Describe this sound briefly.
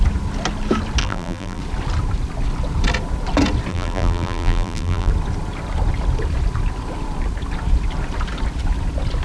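A small boat running slowly while trolling, a steady low rumble with wind buffeting the microphone. A few light clicks and knocks from rod and gear handling in the aluminium boat.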